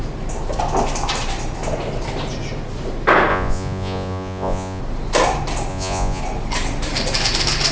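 Backgammon checkers clicking as they are slid, picked up and set down on the board, with a sharp knock about three seconds in, a smaller one about five seconds in, and a run of light clicks near the end, over a steady low hum.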